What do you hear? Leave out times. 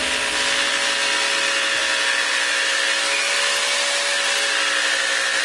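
A table-mounted saw with a thin reciprocating blade, jigsaw or scroll-saw type, running steadily as it cuts through plywood.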